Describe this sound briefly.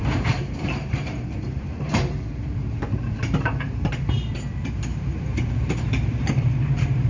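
Mini excavator's engine running steadily while it digs and loads a dump truck, with frequent sharp knocks and clanks of the work throughout.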